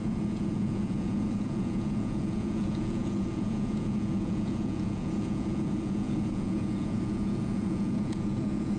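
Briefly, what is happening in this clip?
Steady cabin noise inside a Boeing 777-300ER with its GE90 engines running.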